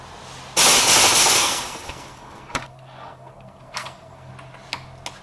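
Rapid, loud pounding on a door for about a second, followed by a few single sharp knocks, over a low steady hum.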